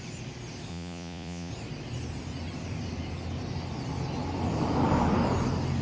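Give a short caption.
Road traffic: cars passing one after another, each swelling and fading away, four passes in all.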